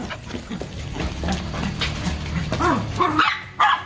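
Dogs giving short play barks and yips while chasing a flirt-pole lure, with a cluster of louder barks in the last second or so.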